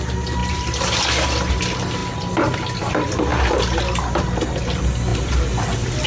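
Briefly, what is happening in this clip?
Water sloshing and pouring in plastic tubs and basins, with scattered sharp knocks of plastic containers being handled.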